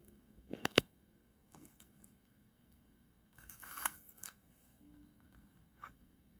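Handling of a cardboard-and-plastic pellet blister card: two sharp clicks about a second in, then a crackly rustle of the card as it is turned over around the four-second mark, and a light click near the end.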